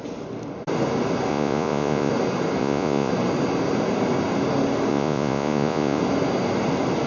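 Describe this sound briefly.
Loud, steady mechanical rumble and rush, like a large fan or blower running.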